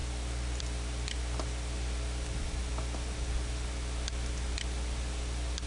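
Computer mouse clicks, about seven scattered single clicks, over a steady low hum and hiss.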